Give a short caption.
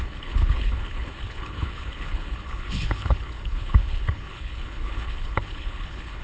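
Mountain bike ridden fast on a dirt forest trail, heard from a camera on the bike: a steady low rumble of wind on the microphone and tyres on dirt, with scattered sharp knocks and rattles as the bike jolts over bumps.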